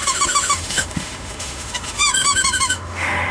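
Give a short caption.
Plush squeaky dog toy squeezed rapidly over and over: quick, high squeaks in several bursts with short pauses between.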